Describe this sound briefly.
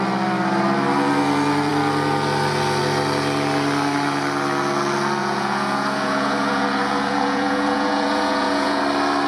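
Paramotor engine and propeller droning in flight, its pitch shifting as it passes overhead.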